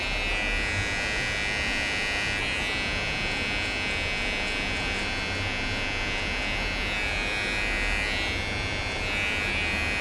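Cordless T-blade hair trimmer buzzing steadily as it is run along the hairline to clean up stray hairs around the ear.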